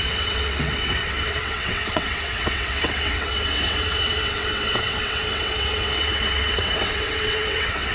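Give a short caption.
AGARO CV1077 handheld car vacuum cleaner running steadily with a high whine while its nozzle sucks at the floor carpet.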